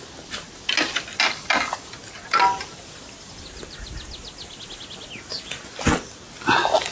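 Handling noises while a small fish is brought in on a float rod and taken off the hook: a series of separate sharp clicks and short crackles of dry reeds and grass underfoot and in hand. About halfway through, a fast even run of light ticks lasts a second and a half.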